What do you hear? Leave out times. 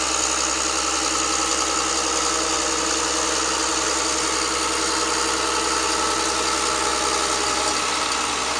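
Steady idling engine sound of radio-controlled model construction machines.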